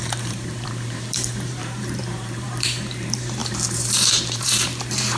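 A person eating a char-broiled oyster: two sharp clicks, then wet chewing and mouth sounds about four seconds in and again a half second later, over a steady low hum.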